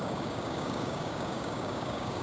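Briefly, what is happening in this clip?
Steady rush of surf breaking at a river-mouth inlet, mixed with the drone of large fishing boats' engines as they push in through the waves.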